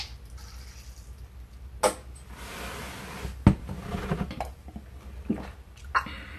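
Plastic squeeze bottle of mustard squirting into a mouth, with wet squishing and a few sharp clicks, then one louder thump a little after three seconds in.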